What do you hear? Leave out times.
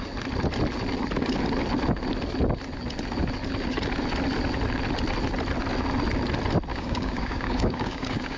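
Mountain bike riding fast down a dirt trail: tyre noise and wind on the microphone over a steady low hum, with frequent rattles and knocks from the bike hitting bumps.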